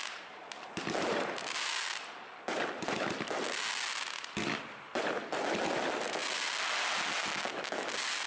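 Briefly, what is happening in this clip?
Fireworks display.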